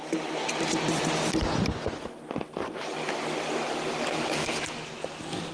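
Handling noise from a phone being moved about and propped up: scattered knocks, taps and rustles, with a louder thump about a second in.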